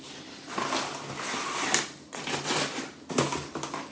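Rummaging by hand in a cardboard box of beer cans: rustling and scraping, with a sharp knock about three and a half seconds in as a can is handled.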